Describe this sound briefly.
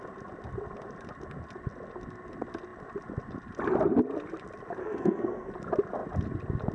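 Muffled underwater noise heard through a camera held below the surface: irregular sloshing and gurgling with frequent knocks and bumps, over a faint steady hum.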